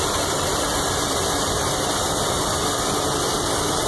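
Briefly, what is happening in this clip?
1988 GMC C7000 medium-duty truck's carbureted gasoline V8 idling steadily, heard close with the hood open.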